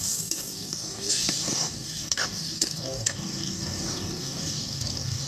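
Steel ladle stirring a meat curry in a wok over a wood fire, knocking and scraping against the pan several times over a steady sizzle.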